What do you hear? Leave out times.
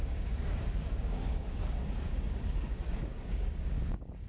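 Freight train of CSX open-top coal hopper cars rolling past, steel wheels on rail making a steady, loud rumble with some clatter.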